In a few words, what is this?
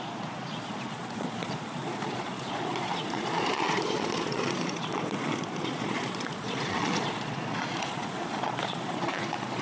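casterboard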